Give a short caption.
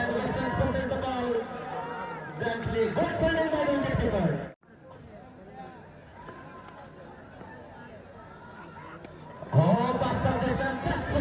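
Mostly speech.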